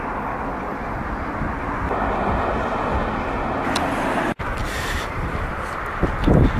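Street ambience at a pedestrian crossing: a steady wash of traffic noise as a car drives past, cut by a momentary dropout about four and a half seconds in, with louder low rumbling toward the end.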